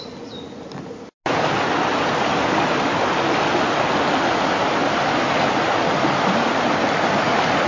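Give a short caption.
Muddy flash-flood water in a Mediterranean stream (ribeira) running full and fast.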